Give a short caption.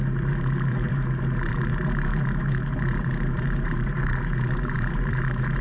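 Can-Am Maverick Trail 800's Rotax V-twin engine running under way at a steady, moderate speed, its note holding nearly constant over a steady hiss.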